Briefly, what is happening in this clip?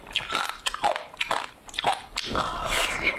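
Frozen passion fruit pulp and seeds being bitten and chewed, a dense, irregular run of sharp icy crunches and cracks.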